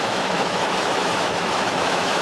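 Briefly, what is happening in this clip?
Heavy rain drumming on a moving car's roof and windshield, heard from inside the cabin as a loud, steady, dense hiss: a downpour heavy enough to cut visibility on the road.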